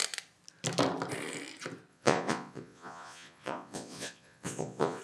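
A brittle cracker being handled and broken on a wooden tabletop: a string of short, dry cracks and taps at irregular intervals. A burst of loud laughter comes at the very start.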